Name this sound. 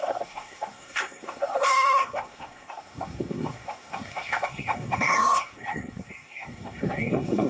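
chicken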